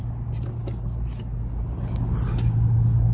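A steady low hum that grows slightly louder near the end, with a few faint scattered clicks.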